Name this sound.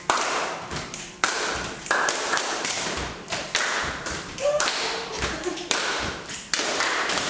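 clapping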